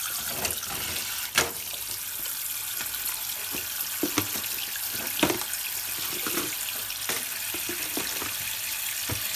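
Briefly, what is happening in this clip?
Kitchen tap running into a plastic bowl in a stainless-steel sink, filling it with water to soak rice vermicelli.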